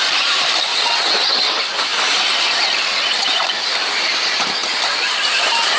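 Radio-controlled off-road model cars racing round a track. Their motors make a faint, wavering high whine over a steady hiss.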